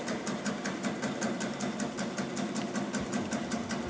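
Meatball forming machine running, its forming mechanism clacking in an even rhythm of about five strokes a second over a steady motor hum.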